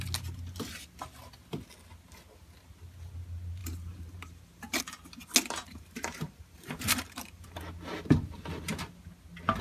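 Handling noise from a ceiling fan motor housing being gripped, turned over and set down on a wooden workbench: irregular knocks and clicks of its plastic and metal shell, with rustling of its paper warning tag.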